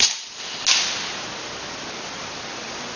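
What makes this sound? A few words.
air rifle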